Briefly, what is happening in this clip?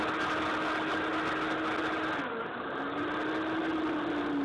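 Countertop blender motor running at full speed, blending a smoothie with ice cubes.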